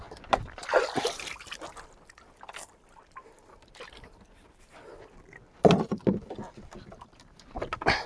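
Irregular knocks, thumps and clatter of a fisherman moving about on a wooden outrigger boat's deck and crossbeam, with some water sloshing. A sharp knock about five and a half seconds in is the loudest sound.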